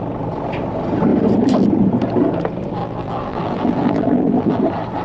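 Fishing boat's engine idling, a low steady hum, with a few light clicks over it.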